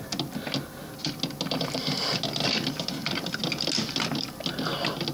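Hard plastic toy parts clicking and rattling as a replacement hand is pushed onto a Transformers figure's arm, with two sharper clicks about two and a half and three and a half seconds in.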